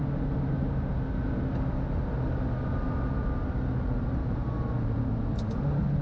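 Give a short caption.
McLaren 570GT's twin-turbo V8 under way, heard from inside the cabin.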